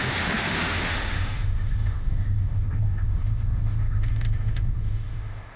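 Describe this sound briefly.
Boat's outboard motor running steadily at low speed.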